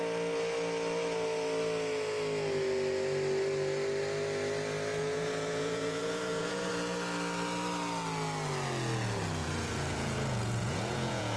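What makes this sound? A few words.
tractor engine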